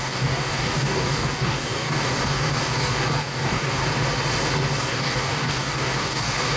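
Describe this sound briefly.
Towplane engine droning steadily, heard inside a glider's cockpit over the rush of air during an aerotow.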